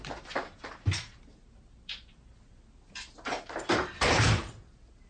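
Hotel room door: a run of latch and handle clicks, then the door shutting with a heavy thud about four seconds in.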